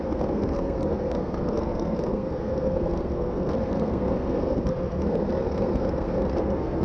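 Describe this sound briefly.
Steady wind and road rumble from a road bicycle ridden at race speed, heard on the rider's camera microphone, with small clicks and rattles throughout.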